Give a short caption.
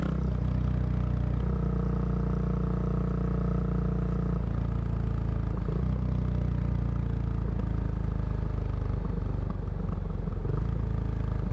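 Yamaha SR400's single-cylinder four-stroke engine running through a Goods tapered-cone slip-on muffler while under way.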